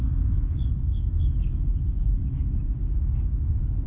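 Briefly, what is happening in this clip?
Steady low rumble that fluctuates without a break.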